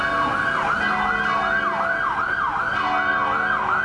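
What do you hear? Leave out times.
Emergency-vehicle siren on a city street: a slow wail that falls in pitch.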